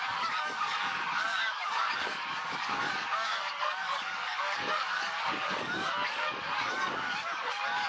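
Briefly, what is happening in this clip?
A large flock of domestic geese, mostly grey and white, honking continuously, with many calls overlapping into a steady, unbroken clamour.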